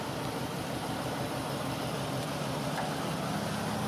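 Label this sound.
pickup truck engine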